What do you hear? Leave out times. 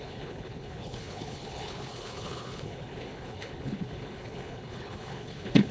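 Kitchen work over a steady mechanical hum.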